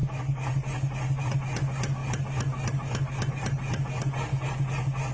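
Mechanical power hammer running with a steady motor hum, its ram striking red-hot knife steel on the die in an even rhythm, a little over twice a second.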